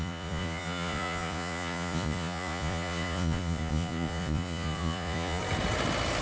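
Gusty wind rumble on the microphone over street traffic noise, with a faint steady high tone, growing a little louder near the end as a car comes closer.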